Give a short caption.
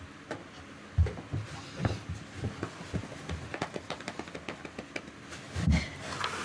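Hands stroking and patting a cat's fur, with scattered soft pats and rustling.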